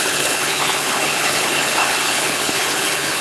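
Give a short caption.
Electric arc welding on a steel frame.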